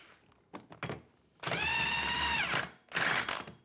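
Cordless drill motor running: a short burst, then a steady run of about a second that winds down in pitch as the trigger is released, and another brief burst just after.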